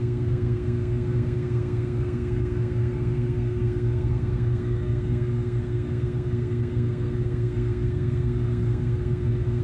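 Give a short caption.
Steady low mechanical hum, like a household fan or appliance running, unchanging throughout.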